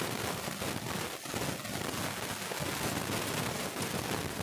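Marker writing on a whiteboard: a dense, scratchy crackle of many small strokes and taps.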